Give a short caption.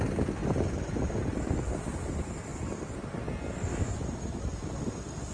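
Wind buffeting the microphone of a rider cycling along a road: a steady rumbling noise.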